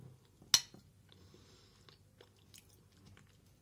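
A person chewing a mouthful of soft rice porridge, with faint wet mouth sounds and small clicks. One sharp click stands out less than a second in.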